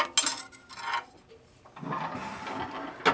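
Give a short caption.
Irregular clanks, clicks and scraping as steel clamps and a 5052 aluminium sheet part are handled on a sheet-metal finger brake.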